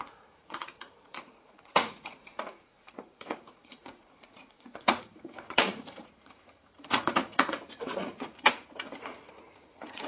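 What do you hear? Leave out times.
Plastic clips on a tumble dryer's control circuit board being pressed in with a small screwdriver while the board is levered off its plastic facia panel.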